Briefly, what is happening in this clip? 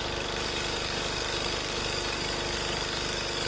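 1994 Lister Petter AD1 single-cylinder air-cooled diesel engine driving a 5 kVA generator, running steadily at its constant governed speed of 3000 rpm.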